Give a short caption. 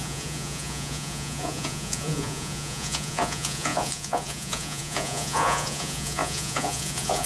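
Sliced onions, curry leaves and green chillies sizzling in oil in a black-coated kadai as a spatula stirs and scrapes them, with scattered sharp clicks of the spatula on the pan. The onions are only half browned, still being sautéed toward a reddish brown. A steady low hum runs underneath.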